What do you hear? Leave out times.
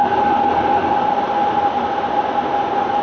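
Cessna 172's piston engine and propeller droning steadily as heard inside the cabin in flight.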